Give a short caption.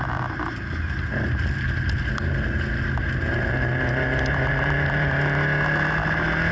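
Subaru Impreza 2.5RS's 2.5-litre flat-four engine being driven hard, its pitch climbing and dropping again and again as the driver accelerates and lifts between cones, heard from outside the car's flank with steady road and wind noise underneath.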